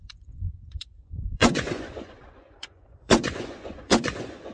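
AR-15-style rifle firing three single shots, the first about one and a half seconds in and the last two close together, each followed by a short echo. A couple of faint clicks come before the first shot.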